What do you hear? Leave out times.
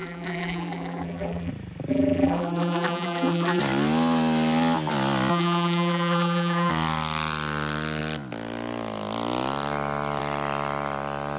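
Honda Grom's swapped-in CBR250R single-cylinder engine revving hard and repeatedly, its pitch rising and falling as the rider works the throttle through stunts and drifts.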